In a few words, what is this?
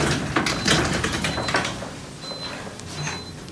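elevator door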